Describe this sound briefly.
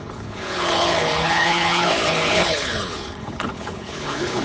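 Stihl chainsaw running up in the tree, idling between two throttle-ups.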